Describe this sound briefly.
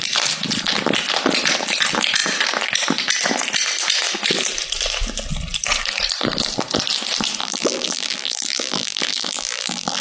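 A cat chewing raw meat close to the microphone: a dense, irregular run of wet smacks and small crunching clicks.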